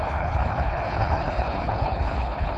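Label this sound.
jet airliner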